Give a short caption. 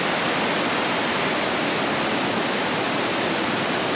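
Steady rush of whitewater pouring over a low river dam's spillway.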